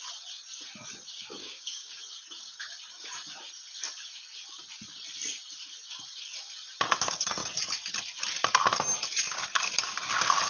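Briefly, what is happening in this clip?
Crisp fried food crunching close to the microphone.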